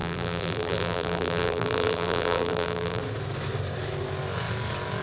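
Several dirt-track race cars' engines running together as the field circles the oval: a continuous drone whose pitch wavers up and down as the cars go around.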